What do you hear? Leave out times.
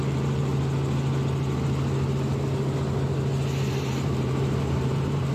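Helicopter cabin noise in flight: a loud, steady drone of the rotor and engine heard from inside the cabin.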